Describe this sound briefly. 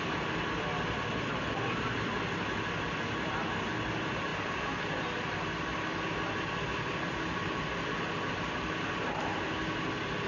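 Steady mechanical hum with faint voices under it.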